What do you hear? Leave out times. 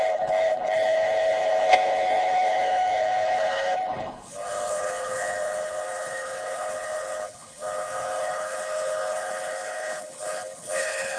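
Walt Disney World Railroad steam locomotive chime whistles sounding in turn: the Walter E. Disney's whistle.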